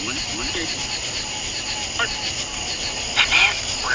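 Night insect chorus of crickets, a steady high-pitched trilling that holds through, with a few faint brief sounds mixed in.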